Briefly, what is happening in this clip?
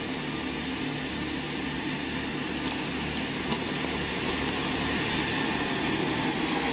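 A steam locomotive hissing steam, with some clatter of rolling stock.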